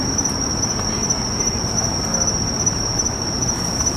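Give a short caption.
Night insects trilling: one unbroken, steady high-pitched tone.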